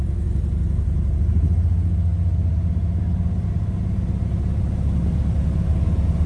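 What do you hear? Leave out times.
A car's engine running steadily at low cruising speed, a continuous low rumble with road noise, heard from inside the car.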